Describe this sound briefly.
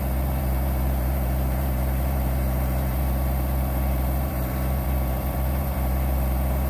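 Massey Ferguson GC1710 compact tractor's three-cylinder diesel engine running at a steady speed while it powers the rear backhoe.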